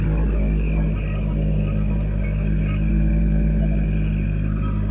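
Kubota tracked machine's diesel engine running steadily and loudly under work, its steady low drone swelling up right at the start.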